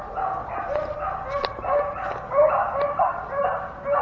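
A pack of beagle hounds baying, with several voices in short overlapping calls several times a second: the chorus of hounds running a scent trail.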